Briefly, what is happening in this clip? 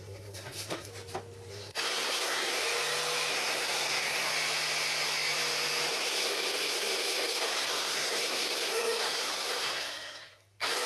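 Electric jigsaw cutting through a board along a curved template line, motor pitch dipping and recovering as the blade is pushed through the cut.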